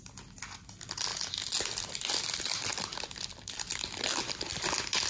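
Foil wrapper of a hockey trading-card pack being crinkled and torn open by hand: a dense crackle of rustling foil starting about half a second in.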